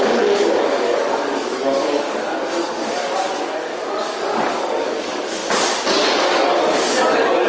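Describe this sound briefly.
Boxing gloves landing punches in a sparring bout: scattered sharp thuds and slaps.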